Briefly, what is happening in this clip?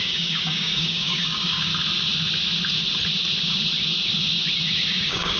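Outdoor natural ambience: a steady, high-pitched insect chorus with a few faint bird calls over a low rumble.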